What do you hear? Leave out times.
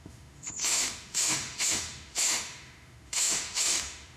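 Ryobi cordless impact driver run in about seven short trigger bursts, hammering a bolt tight.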